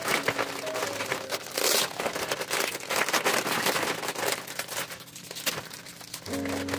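Thin plastic carrier bags crinkling and rustling as they are pulled apart and unwrapped by hand, in irregular crackles, with one louder crackle about two seconds in.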